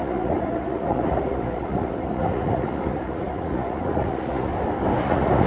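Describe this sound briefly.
Kyoto Municipal Subway 20 series train running through the tunnel, heard from inside the car: a steady rumble of wheels and running gear, with a few brief louder knocks.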